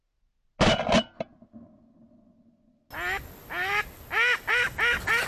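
Two loud, sharp bangs close together about half a second in, with a fading ring after them. Then ducks quacking in a quick series of calls.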